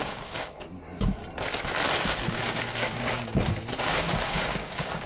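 Plastic bag rustling and crinkling as fish are pulled out of it, with two sharp knocks as they land in a stainless steel bowl. The later knock, nearly three and a half seconds in, is the louder.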